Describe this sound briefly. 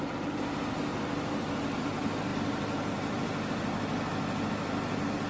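Open-frame 30 kVA diesel generator with a four-cylinder engine, running steadily without a sound-deadening canopy.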